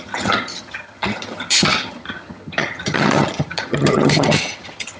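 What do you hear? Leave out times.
Handling noise as a whiteboard is fetched and set in place: irregular knocks, bumps and rustles.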